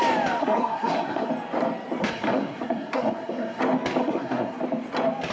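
Konyak log drum beaten by a group with wooden beaters: many hard wooden strikes, two or three a second and uneven, over steady low tones. Voices shout over the beating.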